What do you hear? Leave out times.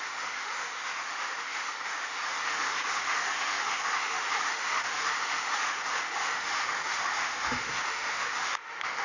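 Audience applauding.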